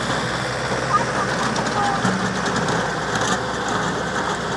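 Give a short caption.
Diesel farm tractor engine running steadily as it works a field, with voices in the background.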